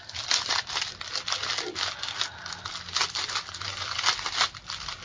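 Clear plastic packaging around bags of square diamond-painting drills crinkling in irregular crackles as hands handle it and work it open.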